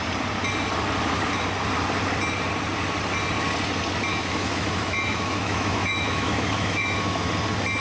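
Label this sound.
diesel locomotive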